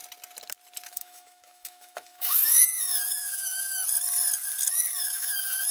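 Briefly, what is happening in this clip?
Dremel rotary tool with a cutoff wheel running at high speed, cutting through glue and plastic; its high whine wavers in pitch as the wheel bites.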